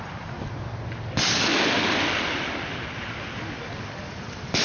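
Two high-power rifle shots on a firing line, about three and a half seconds apart, each a sharp crack followed by a long fading echo across the range.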